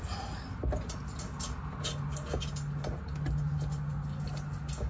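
Scattered faint clicks and light taps of small metal hardware, a spacer, washer and bolt, being handled and fitted by hand to a steel Molle panel. A low steady hum comes in about two seconds in and fades near the end.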